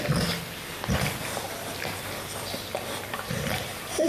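American Staffordshire terrier giving a few short, soft, low groans while groggy from general anaesthesia.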